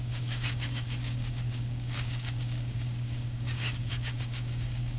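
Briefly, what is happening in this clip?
RC model servos driving the ailerons in short bursts of high buzzing and clicking, again and again, over a steady low hum.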